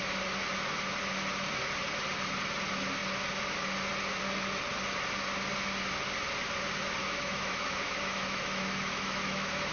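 A small motor running steadily, a fan-like whir with hiss and a low hum that fades in and out.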